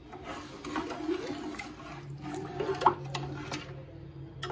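Stainless steel kitchen utensils clinking in short, irregular knocks while liquid kadhi sloshes in a steel pot.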